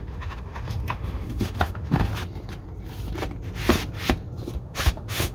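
Paper inner sleeve of a vinyl record sliding out of a cardboard album jacket, with rustling, scraping and light handling taps. It is busiest in the second half.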